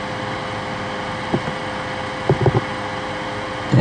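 Steady background hum with one constant tone, the noise of a computer and its recording setup, with a few short soft clicks in the middle as the mouse is clicked.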